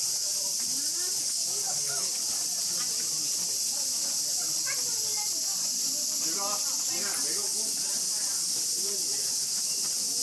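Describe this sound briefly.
Steady, high-pitched chorus of insects singing in the surrounding woods.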